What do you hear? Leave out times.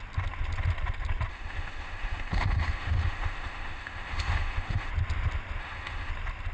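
Mountain bike sounds picked up by a helmet camera.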